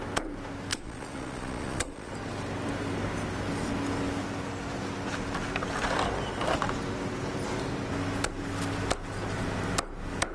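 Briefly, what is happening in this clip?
Cleaver chopping grilled chicken on a wooden chopping block: sharp chops in two quick runs, about a dozen in all, over a steady low hum.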